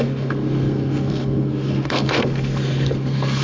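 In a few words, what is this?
fish landing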